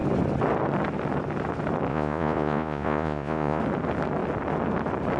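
Wind buffeting the microphone on a boat moving over open water, with water washing past and a low steady hum underneath.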